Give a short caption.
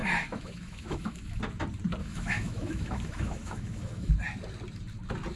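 Open-water boat ambience: a steady low rumble of wind and water against the hull, broken by scattered knocks and clicks.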